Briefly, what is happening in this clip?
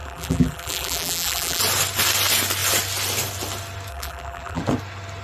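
Plastic wrap crinkling and rustling as it is pulled off a stretched canvas, with a few sharp knocks as the canvas is handled and laid down.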